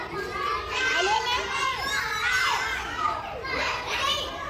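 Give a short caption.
Many young children's voices at once, talking and calling out over one another without a break.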